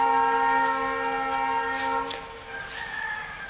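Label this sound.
horn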